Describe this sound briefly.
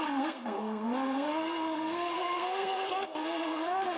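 Porsche 997 GT3 rally car's naturally aspirated flat-six engine at high revs, its pitch climbing and falling as it accelerates and lifts.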